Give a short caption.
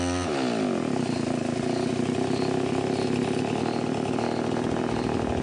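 Two-stroke chainsaw cross-cutting through a standing round-timber post.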